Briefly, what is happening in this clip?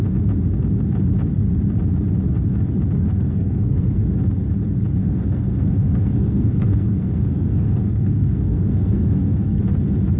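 Boeing 777 cabin noise heard from a window seat while the jet climbs after take-off: a loud, steady, low rumble of the engines and rushing air, without change.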